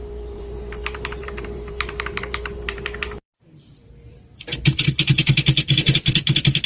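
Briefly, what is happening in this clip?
Typing on a mechanical keyboard: fast runs of key clicks over a faint steady hum.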